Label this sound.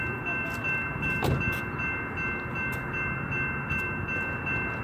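train horn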